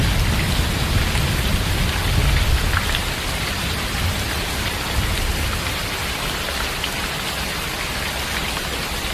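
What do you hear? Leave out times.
Steady rainfall hiss.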